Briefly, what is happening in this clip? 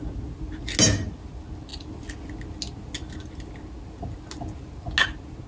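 Eggs and eggshell being handled against a bowl while separating yolks from whites: scattered light clicks and taps.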